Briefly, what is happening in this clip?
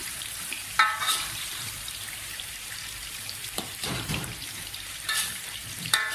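Long beans sizzling as they fry in a wok with chilli paste, a steady hiss. A metal spatula scrapes and clinks against the wok several times as they are stirred.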